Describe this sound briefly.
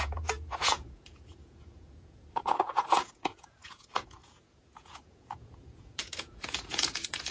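Clear plastic packaging bags crinkling and tearing as they are handled and opened, in irregular bursts with short gaps.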